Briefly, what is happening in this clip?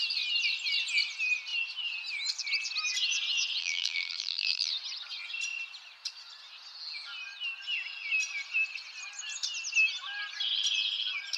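Several songbirds chirping and trilling at once, a dense, continuous chorus of quick high calls that swells and eases.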